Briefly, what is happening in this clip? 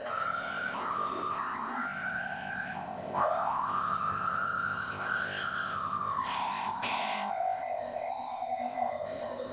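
Several fire engine sirens sounding at once, with slow wails rising and falling and overlapping one another.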